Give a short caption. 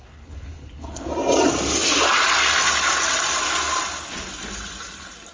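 Tankless Toto commercial toilet flushing.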